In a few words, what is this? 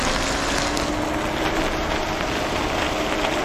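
e-bike motor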